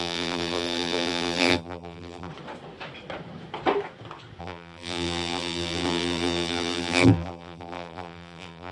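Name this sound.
cordless drill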